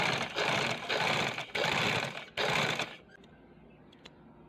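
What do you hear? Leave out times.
Firdaus sewing machine stitching a round seam that sets a sleeve into a kameez armhole.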